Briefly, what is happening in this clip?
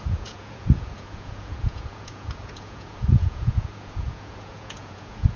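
Handling noise of wire being wrapped onto a wire-jewellery frame with pliers: several dull low bumps scattered through, with a few faint sharp ticks of wire and tool.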